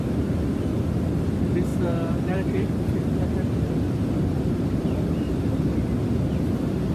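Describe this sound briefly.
Steady rush of flowing river water, running near a waterfall.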